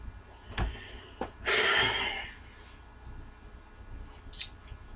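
A man's loud breath out, a huff of almost a second, about two seconds in, with a soft thump shortly before it.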